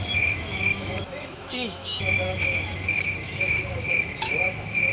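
Cricket chirping: a series of short, high chirps repeating a few times a second, with a pause of about a second early in the run. It is the comic 'crickets' effect for a long, awkward wait.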